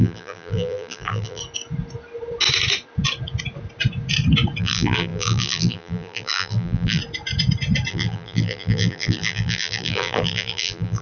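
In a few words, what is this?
angle grinder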